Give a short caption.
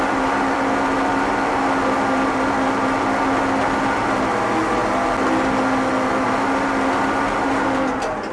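International Harvester TD20E crawler dozer's 13-litre DVT800 V8 diesel running steadily as the machine works.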